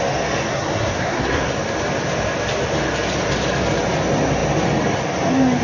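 Steady rushing noise from a large aluminium steamer pot of ashak dumplings on the boil.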